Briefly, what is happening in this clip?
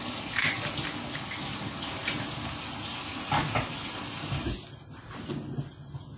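Hand garlic press crushing garlic cloves.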